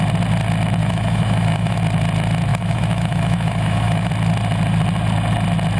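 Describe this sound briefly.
2013 KTM 350 EXC-F's single-cylinder four-stroke engine running loud and steady as the bike is ridden along.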